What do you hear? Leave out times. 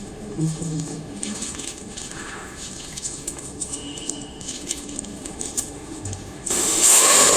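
A hand swishes and rubs toor dal in a steel bowl of water, with soft sloshing and small splashes.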